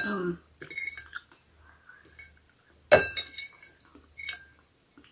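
Metal fork clinking and scraping against a bowl while eating. There are a few sharp clinks, the loudest about two and a half seconds in.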